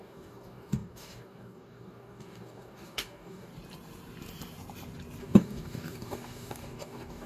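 A Dalmatian eating from an enamel food bowl: a sharp knock of the bowl about two-thirds through, then small irregular clicks and crunches as it eats the kibble and toppings. Two lighter knocks come earlier.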